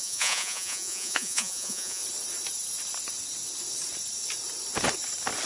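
Night chorus of insects such as crickets and katydids, trilling steadily in several high-pitched bands, with a few scattered sharp clicks.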